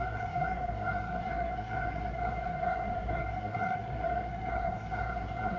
中華路一段, Zhongli Dist., Taoyuan City - Railroad Crossing
The train runs through, traffic sound
Zoom h2n MS+XY